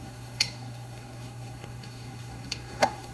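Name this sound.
hand tools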